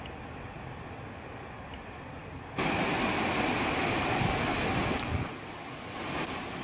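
A quiet steady background hiss, then, from about two and a half seconds in, the much louder, even hiss of rain pouring down, easing briefly about five and a half seconds in before building again.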